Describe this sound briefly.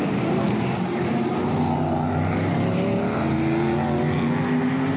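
Several sprint cars racing around a paved oval, their engines overlapping and rising and falling in pitch as they accelerate and lift through the turns.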